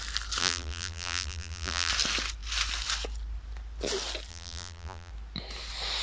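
Dry fallen leaves and grass crunching and rustling underfoot in faint, irregular crackles, as someone steps and brushes through bankside vegetation.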